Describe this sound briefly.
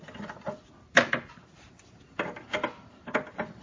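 Hand work on the plastic air box cover and its bolts: irregular clicks, taps and rubbing of a small hand tool against plastic.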